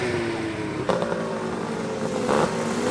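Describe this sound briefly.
Snowmobile engines revving up and down. Their pitch rises and falls again and again.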